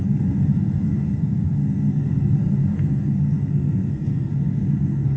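Airliner cabin noise on final approach: a steady low rumble of the engines and airflow, heard from inside the cabin.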